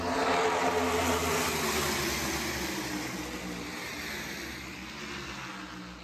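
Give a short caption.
A tightly bunched pack of NASCAR Cup Series stock cars with V8 engines passing at full race speed.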